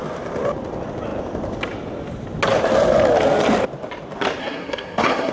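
Skateboard on stone tile paving: a sharp clack of the tail popping at the start, the wheels rolling over the tiles, a loud landing about two and a half seconds in followed by about a second of louder rolling, then two more clacks near the end.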